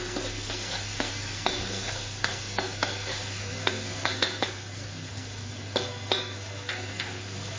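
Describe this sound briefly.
Onions and green capsicum sizzling in hot oil in a wok while a metal ladle scrapes and clinks against the pan as they are stir-fried.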